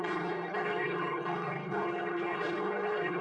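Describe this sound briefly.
Church bells swinging and ringing in a continuous peal, their strokes following each other closely so that each stroke rings on into the next, heard close up in the belfry.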